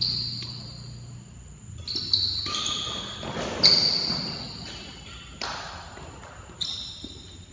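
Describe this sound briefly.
A doubles badminton rally: several sharp racket strikes on the shuttlecock, mixed with short high squeaks of sneakers on the court floor.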